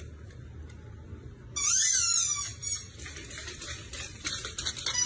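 Husky-type puppy giving high-pitched whines: a rising-then-falling squeal about two seconds in, broken squeals after it, and a held, slightly falling whine near the end.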